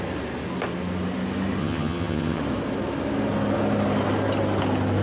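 Steady low hum with a few sharp metallic clicks and taps of screwdrivers working on an electric motor's housing and terminal box: one about half a second in, then several close together near the end.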